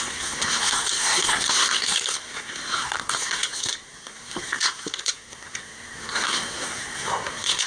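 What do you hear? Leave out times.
Glossy catalogue pages being handled and turned by hand: irregular paper rustling with crisp flicks and crackles.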